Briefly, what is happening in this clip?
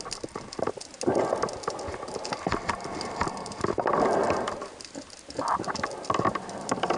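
Scuba regulator heard underwater.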